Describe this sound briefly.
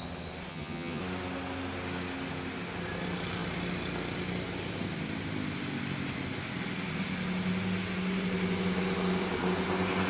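Heavy buses and trucks running past one after another, their diesel engines pulling with a high steady whine over the engine that sounds like an aircraft.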